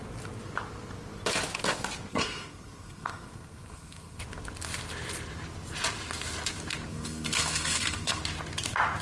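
Paper notes crunching and crinkling in scattered sharp crackles, thickest in the second half, over a low steady hum.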